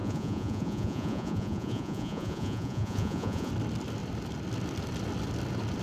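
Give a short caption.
Steady road noise inside a car driving on a wet highway: tyres on the wet road surface with the engine running underneath.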